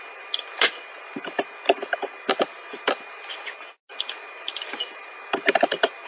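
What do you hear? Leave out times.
Computer keyboard and mouse clicking in irregular bursts.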